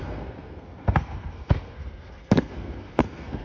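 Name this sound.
fireworks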